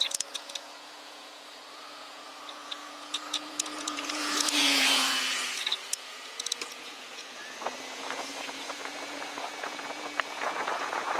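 Bicycle rattling and clicking over a woodland trail, with a swell of rushing noise that rises and fades about halfway through, followed by dense rapid rattling.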